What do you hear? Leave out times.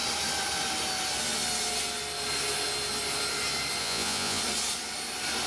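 Table saw running, ripping a pine 1x12 into 1.5-inch strips along the fence. The steady whine of the blade sags in pitch a few times as it bites into the wood on each pass.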